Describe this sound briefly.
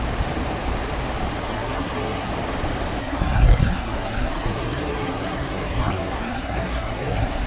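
Steady background rumble and hiss.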